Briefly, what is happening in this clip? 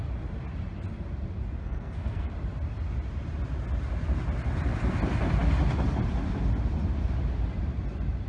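Freight train of autorack cars rolling past.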